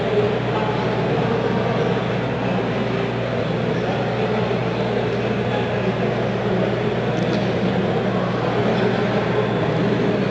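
Steady background noise of a large event hall: a low, even rumble with faint distant voices, and no distinct event.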